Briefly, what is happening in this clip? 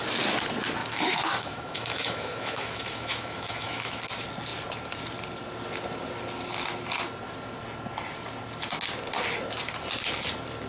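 Wrapping paper and foil crinkling and tearing under a baby's hands in quick, irregular bursts.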